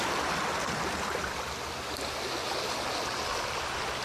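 Small sea waves washing in over the rocks of a breakwater: a steady rush of surf that eases off slightly.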